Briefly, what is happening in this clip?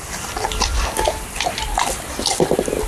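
A Belgian Malinois chewing raw carrot pieces.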